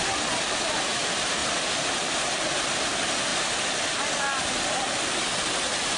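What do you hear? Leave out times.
Waterfall, falling water rushing steadily and evenly, with faint voices now and then.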